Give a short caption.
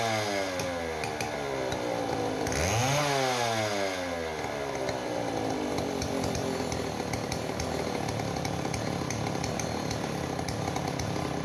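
Stihl 070 chainsaw's large two-stroke engine running, its revs rising and falling over and over while a screwdriver works at the saw. This is a test run after a repair for loss of power, sputtering and backfiring.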